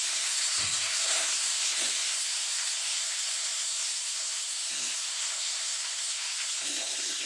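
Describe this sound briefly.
Food frying in hot oil in a pan on a gas stove.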